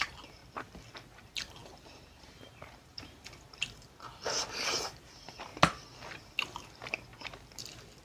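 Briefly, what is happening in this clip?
Close-up eating sounds: a hand squishing rice and tilapia fish-head curry together on a steel plate, and a man chewing with wet mouth clicks and crunches. It comes as scattered short clicks and crackles with a few sharper snaps.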